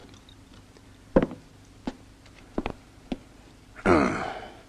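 A few light knocks and clicks from handling, then a breathy exhale with a falling pitch about four seconds in, as a wet towel is pressed to a man's face.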